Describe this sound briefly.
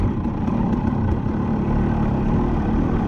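A motor vehicle engine running and revving, its pitch rising and falling again and again.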